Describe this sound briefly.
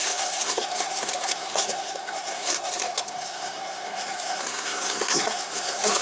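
Handling noise from a search of a car's interior: scattered clicks, taps and rustles as items and fabric are moved about. A faint steady high tone runs underneath.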